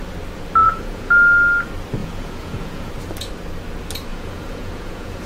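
Yaesu FTM-500DR transceiver's keypad beeps as a frequency is keyed in: a short beep about half a second in, then a longer, slightly higher beep half a second later, followed by two faint clicks.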